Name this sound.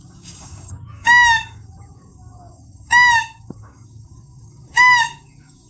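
lure call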